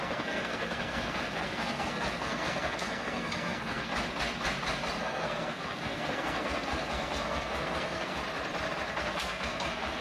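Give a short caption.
Engine of a homemade saw-carrying tractor running steadily as the vehicle drives slowly forward, with a fast even low chugging and a few sharp clicks.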